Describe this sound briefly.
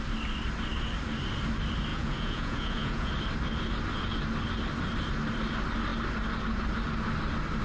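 Runaway wind turbine spinning far too fast in a storm, a steady roar of strong wind and rotor noise with a low hum.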